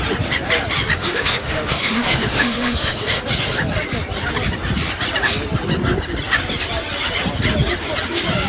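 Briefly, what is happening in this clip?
A large flock of gulls calling over open water, many shrill calls overlapping without a break, as the birds crowd in to be fed.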